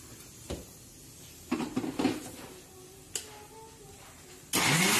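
A few light knocks and clatters as the steel jar of a mixer grinder is lidded and seated on its base, then, near the end, the grinder's motor starts with a loud whir whose pitch rises as it spins up, grinding a wet spice paste.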